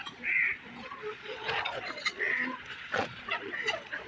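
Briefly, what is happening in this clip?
Flock of desi chickens calling while they feed.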